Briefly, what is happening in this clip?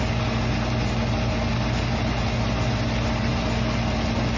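Marinated chicken thighs and pork chops sizzling in a frying pan, with a steady low mechanical hum underneath.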